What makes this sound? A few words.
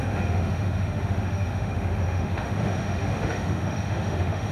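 diesel locomotive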